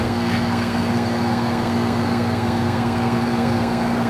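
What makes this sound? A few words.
machine hum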